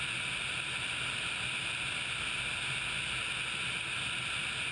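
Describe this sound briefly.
HH-60 Pave Hawk helicopter in low-level flight, heard from a camera mounted outside the airframe: a steady, unbroken rush of engine and airflow noise with a faint steady tone in it.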